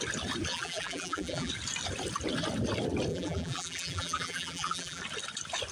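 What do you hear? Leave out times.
Water splashing and sloshing around a Pelican Argo 100XR kayak as it is paddled through light chop, with irregular surges as the paddle blades dip and pull.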